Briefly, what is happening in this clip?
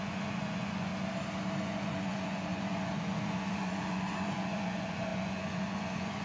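Self-propelled forage harvester and its attending tractor running steadily at work, chopping maize for silage: a continuous engine drone with a constant hum.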